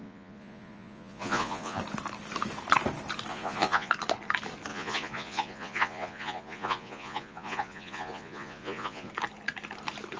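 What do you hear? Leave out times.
Corgis making close-up mouth and movement noises.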